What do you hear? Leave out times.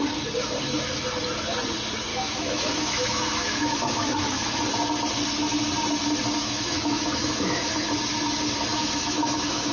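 Bathroom sink tap running steadily while hands splash water onto a face to rinse off a face mask, with a few louder splashes.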